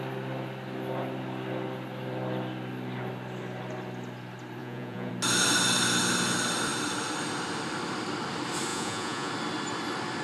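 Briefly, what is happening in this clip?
Steady electric hum with several held low tones from a SEPTA commuter train pulling away down the line.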